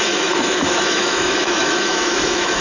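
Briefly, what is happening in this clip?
Supra vacuum cleaner running steadily with its floor brush on grass, a constant motor whine over rushing air, with a few sharp clicks.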